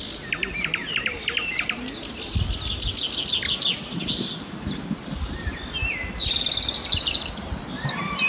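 Several wild birds calling and singing: quick series of high chirps, a few down-slurred whistles, and a fast trill about six seconds in.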